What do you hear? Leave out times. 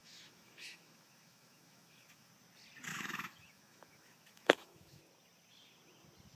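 A horse in a sand arena.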